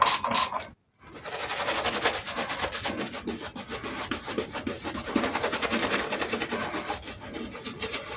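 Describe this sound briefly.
Silvertip badger shaving brush rubbing lather over a stubbly face.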